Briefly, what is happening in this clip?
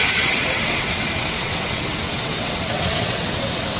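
Steam locomotive venting steam.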